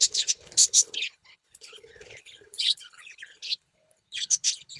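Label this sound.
budgie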